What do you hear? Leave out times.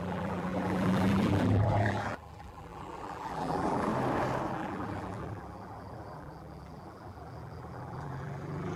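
Mercedes-AMG C63 Estate's twin-turbo V8 running hard.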